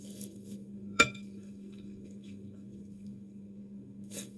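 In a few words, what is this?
kitchen utensil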